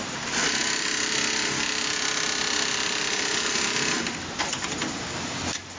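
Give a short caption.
Jooke automatic pocket-setting sewing machine working.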